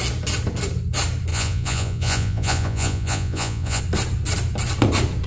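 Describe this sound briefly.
A hand hex driver working the small bolts on a motorcycle's plastic side panels.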